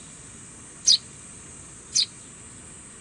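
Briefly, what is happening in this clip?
Fledgling Eurasian tree sparrow calling.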